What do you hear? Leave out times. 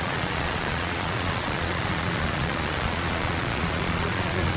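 Steady rush of water falling down the stone walls of the 9/11 Memorial's reflecting pool into the basin.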